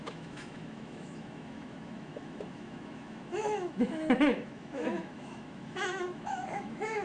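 A baby babbling and laughing in short, high-pitched calls that rise and fall, in two spells, about three and a half and about five and a half seconds in.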